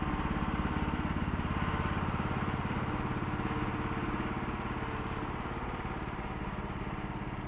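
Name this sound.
lawn tractor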